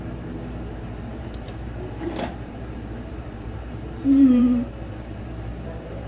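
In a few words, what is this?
sewing machine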